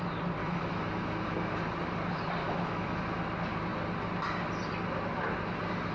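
A truck-mounted crane's diesel engine idling steadily with a low hum. A few light metallic knocks come about midway and near the end.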